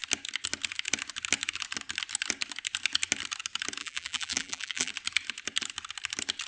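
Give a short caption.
Fast, continuous typing on a Blitzwolf BW-KB1 60% mechanical keyboard with red linear switches.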